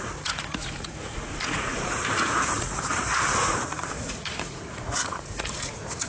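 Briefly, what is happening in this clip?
Slalom skis scraping and carving through soft snow, the hiss swelling and fading with each turn.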